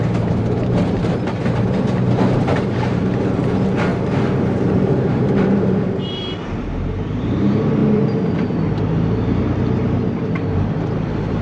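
Diesel engine of a Peterbilt 379 semi truck running steadily, with clicks and rattles over it. About halfway through, the engine's pitch drops briefly and then comes back up.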